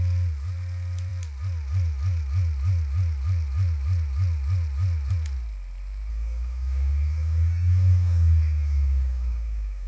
FX Vibration Tool LR
A very powerful vibration tool is recorded here.
Effects, Free, Recording, Vibrator